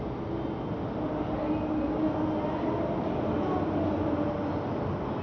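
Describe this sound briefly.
Steady urban background noise: a continuous low rumble and hiss with no distinct events.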